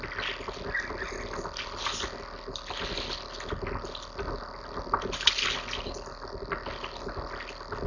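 A hooked peacock bass splashing and thrashing at the water's surface by the bank as it is reeled in, in irregular splashes, the loudest about five and a half seconds in.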